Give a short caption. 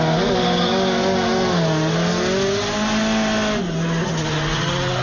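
Drift car's engine heard from inside the cabin, its revs rising and falling repeatedly with the throttle while sliding, over the hiss and squeal of the tyres.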